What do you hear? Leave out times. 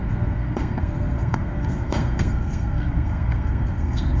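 Tennis balls struck by a racket: sharp pops.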